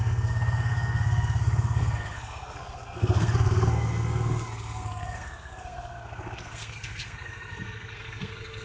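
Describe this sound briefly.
Utility vehicle's engine running as it is driven, swelling louder in several stretches as it accelerates, with a faint steady whine over the loudest part.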